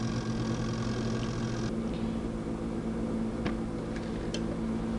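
Benchtop centrifuge running with a steady hum that cuts off suddenly about one and a half seconds in, leaving a low hum. Two light clicks follow near the end.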